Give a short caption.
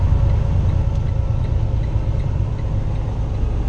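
Semi truck's diesel engine and road noise heard from inside the cab as it rolls slowly.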